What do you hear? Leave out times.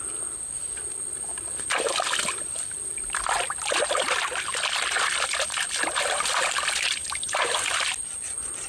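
Water splashing in shallow water as a large catfish is gripped and handled there, in several bursts.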